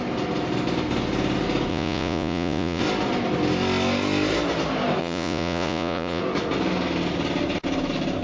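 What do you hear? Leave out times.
A small motor vehicle's engine running close by.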